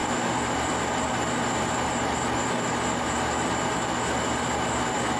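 Steady outdoor night ambience: a constant even hiss with a low hum underneath and a thin, high, slightly wavering tone on top, unchanging throughout. No distinct sound from the feeding rats stands out.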